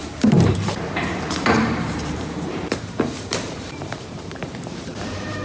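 A few handling knocks and thumps, the loudest about half a second in, another about one and a half seconds in, then two lighter taps; near the end, faint tones come in as a door is pushed open.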